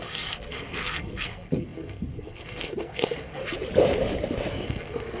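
River water sloshing and splashing against a boat's side as a landing net is dipped in and lifted out of the water.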